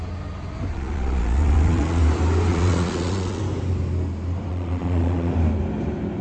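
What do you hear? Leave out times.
Automated side-loader garbage truck at work: its diesel engine revs up in repeated surges to drive the hydraulic lift arm, with a rising and falling whine, clanks as the carts are grabbed and dumped, and air brake hisses.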